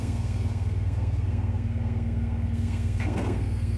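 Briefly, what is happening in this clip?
Haas VF-3SS CNC vertical machining centre running a drilling and tapping cycle for M6x1.0 threads, with flood coolant spraying onto the work and splashing against the enclosure. A steady low hum runs underneath, and a string of short, louder hissing bursts comes and goes.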